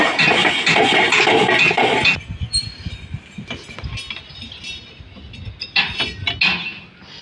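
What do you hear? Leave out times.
Rubbing and scrubbing as a cloth is worked over the air-intake pre-cleaner of a JCB 3DX backhoe loader.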